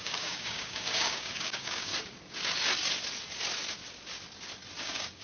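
Plastic cling film crinkling and crackling in uneven bursts as it is pulled and unwound from around a wrapped belly.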